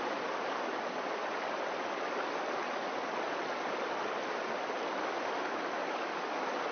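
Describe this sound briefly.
River water running, a steady, even rush of flowing water with no breaks or single splashes standing out.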